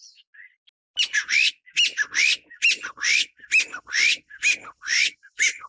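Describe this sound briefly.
Taiwan bamboo partridge calling.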